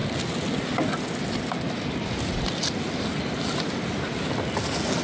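Dishes being hand-washed in a metal basin: low, steady water splashing with a few faint clicks of crockery and metal.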